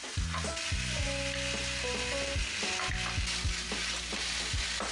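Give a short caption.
Sliced ham sizzling as it is laid into a hot frying pan beside scrambled eggs.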